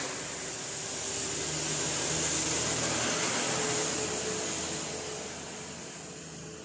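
An engine running with a steady hum and hiss, swelling about two and a half seconds in and fading toward the end, like a vehicle going past.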